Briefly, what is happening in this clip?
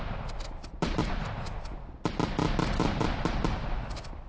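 Fireworks cake shells bursting in a computer-rendered fireworks show.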